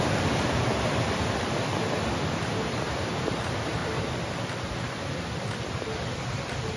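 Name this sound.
waterfall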